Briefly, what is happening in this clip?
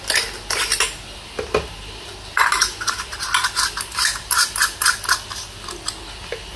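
Irregular small clicks, taps and scrapes of hard plastic being handled: an LED bulb unscrewed from a plug-in socket adapter, set down, and screwed into a remote-control E27 lamp holder.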